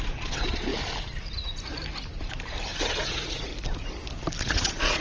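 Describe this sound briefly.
A small largemouth bass splashing at the surface as it is reeled in on a baitcasting reel.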